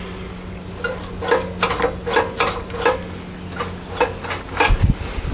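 About a dozen sharp, irregular clicks and taps over a faint steady low hum.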